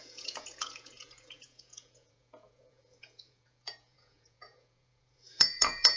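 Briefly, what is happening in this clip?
Metal teaspoon clinking against a ceramic tea cup.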